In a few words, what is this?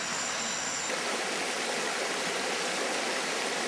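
stream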